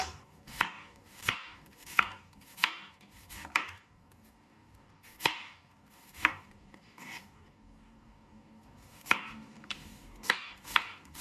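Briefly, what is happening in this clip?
Kitchen knife slicing a raw potato against a wooden cutting board.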